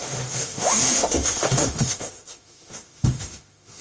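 Rustling and scraping of cardboard and plastic packing as a hand rummages through a shipping box, with one sharp knock about three seconds in.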